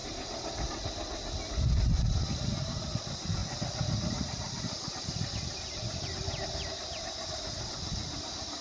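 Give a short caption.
Passenger train hauled by twin WDG3A ALCO diesel locomotives moving away up a gradient, heard from a distance: a steady engine drone under a constant high hiss.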